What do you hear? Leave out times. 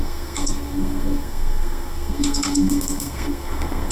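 Computer keyboard keys clicking in several short bursts of typing, over a low steady hum.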